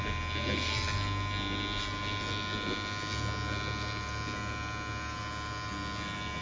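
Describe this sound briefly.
Electric hair clippers running with a steady buzz as they trim along the nape hairline below a bob.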